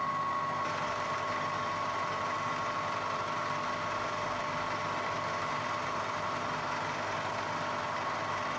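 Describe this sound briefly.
Milling machine running, with a large end mill cutting a radius into a block of steel: a steady machine hum with a constant high whine.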